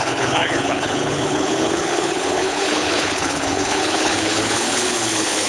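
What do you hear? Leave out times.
Turbocharged diesel pulling tractor under full load on a pull.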